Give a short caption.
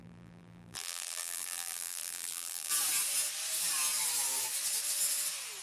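Angle grinder with a cut-off disc cutting sheet steel in two runs, a long one and a short one, its pitch sagging and recovering as the disc bites into the rusty inner sill.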